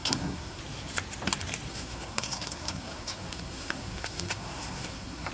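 Flush side cutters snipping the trimmed component leads off the solder side of a small circuit board: a series of faint, sharp clicks, irregularly spaced.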